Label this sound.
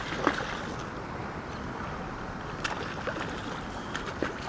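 fish splashing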